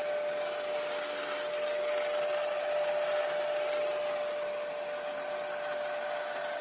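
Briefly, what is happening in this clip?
Bagless upright vacuum cleaner running steadily: a constant rush of air with a steady motor whine.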